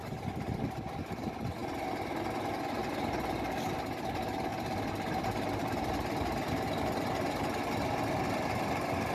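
Half-cab double-decker bus's diesel engine running as the bus moves slowly off, the sound growing steadily louder as it comes closer.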